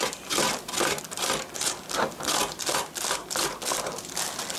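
Cucumber being shredded on a stainless-steel box grater: a steady run of rasping strokes, about two a second, as the cucumber is pushed down across the blades.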